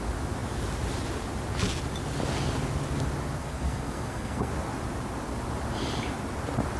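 Steady low background hiss and hum, with a few faint short clicks and mouth sounds from a man silently tasting a sip of beer.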